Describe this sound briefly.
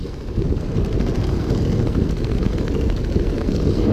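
Wind rushing over a GoPro camera's microphone during a skydiver's descent under parachute.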